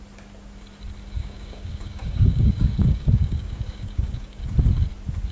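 Irregular low knocks and rumbles from a pen writing by hand on paper, starting about two seconds in, over a faint steady electrical hum.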